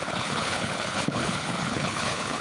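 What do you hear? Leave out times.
TNT Global Lights ground-fountain firework spraying sparks: a steady hiss with scattered sharp pops.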